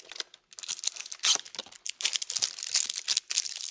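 Plastic wrapper of a Topps 2024 Series 1 baseball card hanger pack being torn open and handled, with irregular crinkling and crackling.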